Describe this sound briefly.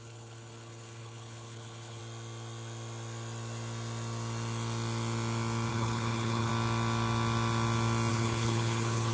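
VEVOR oil-free twin-cylinder air compressor running.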